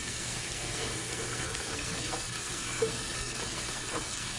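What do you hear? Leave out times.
Kitchen sink tap turned on and running steadily.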